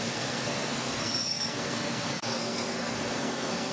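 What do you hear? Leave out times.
CNC mill-turn machining center running and cutting metal.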